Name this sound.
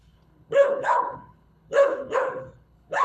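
dog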